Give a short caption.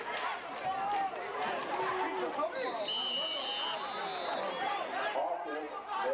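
Spectators in the stands talking and shouting over one another.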